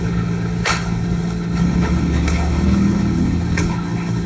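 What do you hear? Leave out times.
Metal measuring scoop clicking against a plastic powder canister as powder is scooped and poured into plastic cups.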